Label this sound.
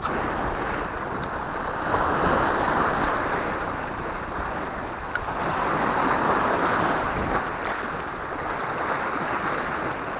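ocean waves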